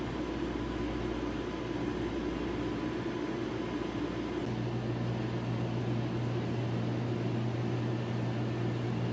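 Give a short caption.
Steady mechanical hum of refrigeration and cooling equipment.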